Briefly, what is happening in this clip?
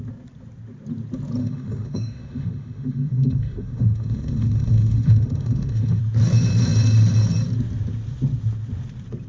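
A sailboat under way: a steady low rush of water along the hull, with wind buffeting the microphone.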